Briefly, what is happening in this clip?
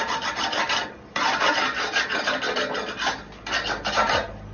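Screwdriver tip scraping flaking paint and rust off an old bicycle pump's rusty barrel.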